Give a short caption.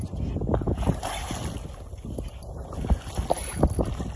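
Wind buffeting the microphone over the water, with scattered splashes and knocks as a hooked red drum thrashes at the surface and is scooped into a rubber-mesh landing net.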